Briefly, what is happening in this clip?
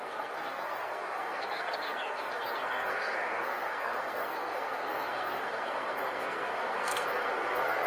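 Small birds chirping over a steady distant rumble that slowly grows louder as a ChS7 electric locomotive hauling a passenger train approaches.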